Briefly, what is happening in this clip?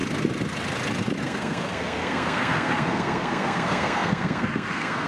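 Steady outdoor road-traffic noise with wind on the microphone.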